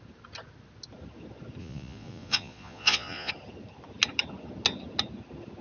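A string of sharp, irregular metal clicks and clinks, about nine in all, from a hand tool working on the Harley-Davidson Sportster's foot-control mount.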